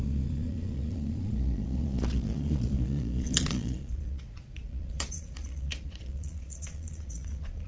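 A cat crunching dry kibble, with irregular crisp crunches and clicks that come more often in the second half. A steady low hum underneath stops about halfway through.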